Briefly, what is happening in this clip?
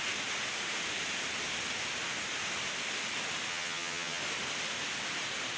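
Turbulent white water rushing through a concrete channel at a sluice gate: a steady, even rushing noise.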